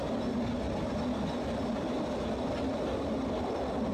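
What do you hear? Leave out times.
Narrow-gauge steam train running, heard from a passenger carriage.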